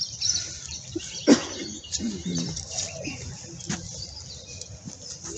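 Birds chirping faintly outdoors, with scattered soft knocks and scrapes, the loudest about one and a half seconds in.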